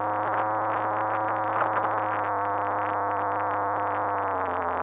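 RC car's motor running at a steady high pitch, dipping briefly about four and a half seconds in, then picking up again. Muffled, as heard from a fully enclosed action cam mounted on the car.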